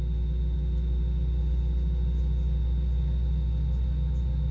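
Airbus A320 passenger cabin noise: a steady, loud, low rumble of the jet engines and rushing air, with a few faint steady hums above it.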